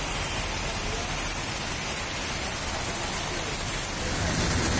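Heavy rain pouring down steadily, growing louder with a deeper rush about four seconds in.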